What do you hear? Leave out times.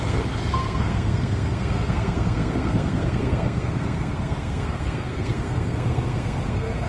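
Steady low rumble of road traffic, with indistinct voices of people talking nearby.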